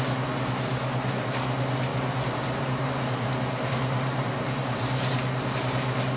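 Clear plastic shrink wrap crinkling and crackling as it is peeled off a sealed trading card box by hand, with a few faint irregular ticks. A steady low hum sits underneath.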